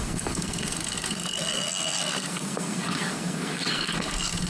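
Fishing reel clicking rapidly as a hooked fish pulls on the line.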